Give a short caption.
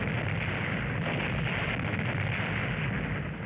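Soundtrack effect of a huge warship explosion: a loud, continuous, deep rumble that holds steady without a break.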